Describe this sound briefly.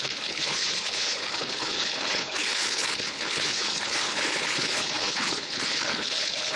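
Wrapping paper and tissue paper being torn and crumpled by several hands at once: continuous rapid ripping and crinkling with frequent sharp tears.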